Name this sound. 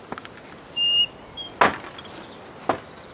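footsteps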